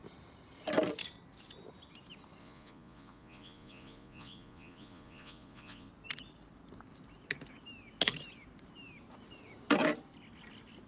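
Metal fork clinking and scraping against a steel cooking pot as broth is stirred, a few sharp knocks and scrapes, the loudest about half a second in and near the end. A small bird's repeated chirping sounds in the middle.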